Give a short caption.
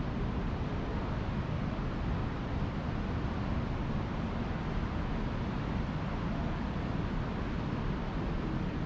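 Steady rushing noise of river water pouring over concrete weirs, mixed with low wind rumble on the microphone.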